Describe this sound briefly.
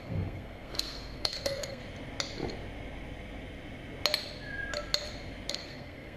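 Metal spoon clinking against a glass salsa jar and ceramic plates while spooning salsa: a series of sharp, irregular clinks, each with a brief ring.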